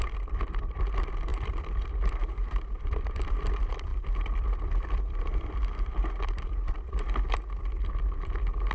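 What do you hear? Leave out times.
Mountain bike riding over a rocky gravel trail, heard from a camera on the bike or rider: steady wind rumble on the microphone, a constant rattle and crunch from tyres on loose stones, and scattered sharp knocks as the bike hits rocks.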